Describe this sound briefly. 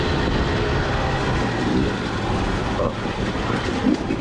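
Dirt bike engine being ridden, its revs rising and falling again and again with the throttle over a steady rush of noise.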